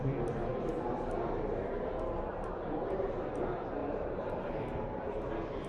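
Indistinct talk from several voices overlapping in a steady crowd murmur, with no single voice clear.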